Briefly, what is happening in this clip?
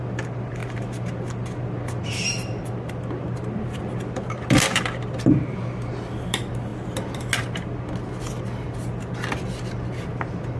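Heavy green paper being handled, folded and creased with a bone folder on a table: scattered small taps, rustles and scrapes.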